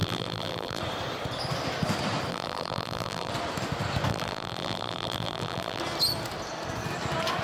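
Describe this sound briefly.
Volleyballs being struck and bouncing on the hard court floor of a large, echoing sports hall, with many players' voices mixed together in the background.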